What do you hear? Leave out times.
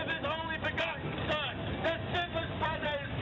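Motorcycles and cars passing along a street with their engines running, under a loud, continuous voice.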